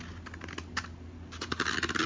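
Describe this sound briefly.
Plastic spoon scraping and clicking against the inside of a takeout cup of red beans and rice, with chewing.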